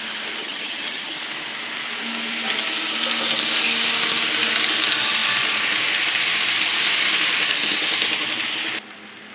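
N scale model Amtrak RTL Turboliner running close by on its track: a steady hiss of wheels and motor that grows louder about two and a half seconds in and cuts off suddenly near the end.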